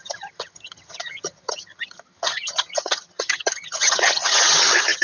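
Francolin chicks and hen pecking at feed on a dusty floor: quick, irregular clicks, with a few soft chick peeps in the first seconds. About four seconds in, a louder rustling hiss takes over as a hand sweeps feed across the dirt.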